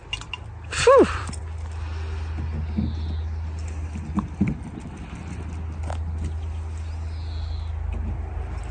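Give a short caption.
A key rattling and clicking in a stuck caravan door lock as it is worked back and forth.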